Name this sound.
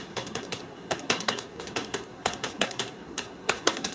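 ink pad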